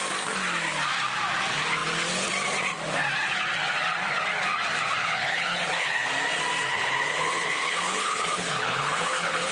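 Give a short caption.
Chevrolet Chevette doing smoky donuts: the tyres squeal without a break while the engine revs rise and fall again and again.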